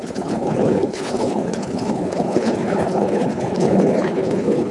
Sound effects > Human sounds and actions
skate board rolling
Skate board on raod, close up.